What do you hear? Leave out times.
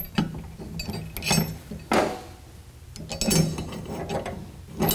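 Steel bed rail bracket and its nut plate and bolt clicking and clinking as they are fitted by hand.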